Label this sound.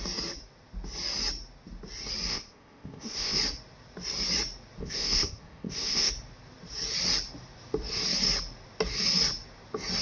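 card scraper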